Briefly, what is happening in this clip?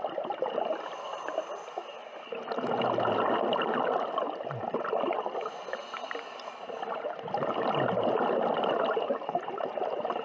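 Scuba diver breathing through a regulator underwater.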